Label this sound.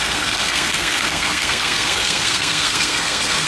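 water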